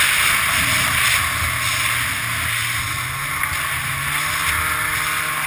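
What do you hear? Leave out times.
Polaris Indy 500 snowmobile's two-stroke engine running at speed over wind and track noise.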